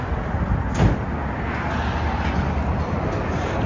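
Steady background noise of an auto repair shop with a low hum, broken by a single sharp knock about a second in.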